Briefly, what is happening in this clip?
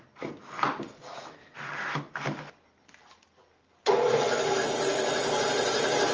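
A homemade marking tool scraping along the bark of a pear log in a series of uneven strokes as a cutting line is scribed.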